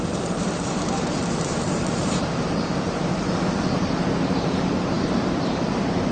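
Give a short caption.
Stick-welding arc crackling and sizzling steadily as a covered electrode burns along a steel beam, fed by an inverter welding machine.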